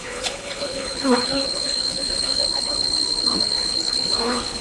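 Honeybees buzzing faintly around an opened hive, a low steady hum with individual bees flying close past, the loudest about a second in. A thin, steady high whine joins about half a second in.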